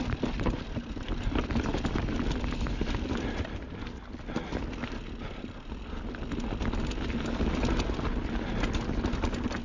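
Mountain bike ridden down rocky singletrack: a steady low rumble from the tyres rolling over dirt and rock, with frequent sharp knocks and rattles as the bike bounces over the rocks.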